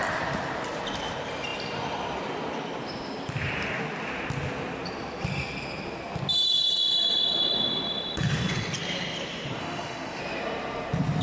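Basketball bouncing on a court against the chatter of a crowd in a hall, with a whistle blown once for about a second and a half, about six and a half seconds in.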